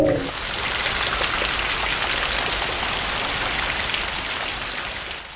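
Rain falling: a steady hiss of fine drops that fades out near the end. A low pitched tone dies away about half a second in.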